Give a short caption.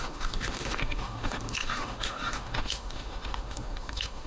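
Crayfish being eaten close to a clip-on microphone: many short, crisp crunches and bites, with chewing and mouth sounds between them.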